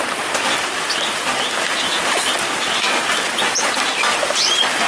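Small aviary songbirds giving a few scattered short chirps and whistles over the steady hiss of falling rain.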